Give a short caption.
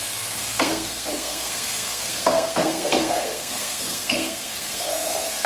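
Vegetable stir-fry sizzling and steaming in a wok after a splash of water and lime juice, with a utensil scraping and clattering against the pan now and then.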